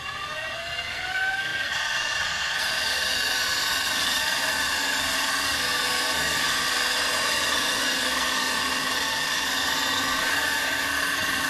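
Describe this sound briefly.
A few sharp clicks.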